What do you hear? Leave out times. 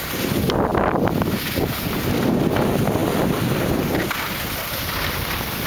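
Wind buffeting a handheld camera's microphone during a downhill ski run, swelling in long surges, with skis sliding over packed snow.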